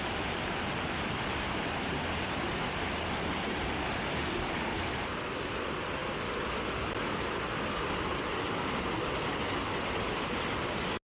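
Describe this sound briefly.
Steady rush of a waterfall and a rocky mountain stream, a dense even roar of splashing water.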